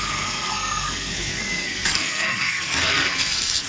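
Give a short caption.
Gas cylinder roll stamping line running.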